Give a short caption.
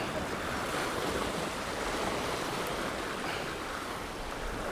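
Ocean surf washing steadily over and around the boulders of a rock jetty, a continuous rushing wash of water.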